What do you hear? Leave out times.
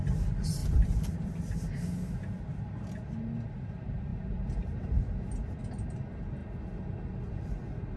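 Low, steady road and tyre rumble heard inside the cabin of a moving Tesla electric car, with no engine note, and a few small knocks from the road.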